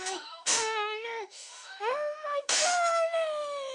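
A child giving three long, drawn-out yells, wordless and sliding in pitch, while toy wrestling figures are knocked over, with two sharp knocks about a second and nearly three seconds in.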